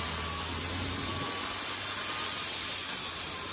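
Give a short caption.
Turbocharged Isuzu inline-four diesel of a longtail drag boat running hard at speed, its high turbo whistle climbing, falling away and climbing again over the rush of water and wind.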